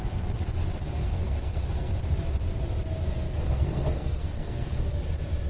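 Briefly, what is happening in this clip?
Tobu 50070 series commuter train running, heard from inside the car: a steady rumble of wheels on rail.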